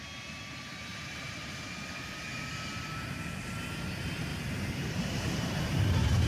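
Jet aircraft engine whine, a few steady tones slowly rising in pitch over a rushing noise, growing gradually louder. A deeper rumble builds near the end.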